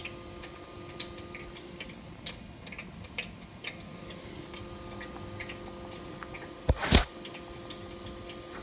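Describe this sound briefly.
Small irregular clicks and plops as cottage-cheese dumplings (lazy vareniki) are dropped one by one into a pan of hot water, over a steady low hum.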